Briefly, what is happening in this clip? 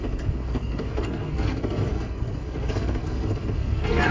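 John Deere 8RX tracked tractor's engine running steadily under load, heard from inside the cab.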